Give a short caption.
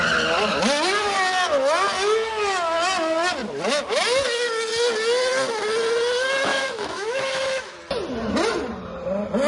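Red Bull RB7 Formula 1 car's 2.4-litre V8 revving hard as it is driven around and spun in donuts, its pitch swinging up and down again and again, with some tyre squeal.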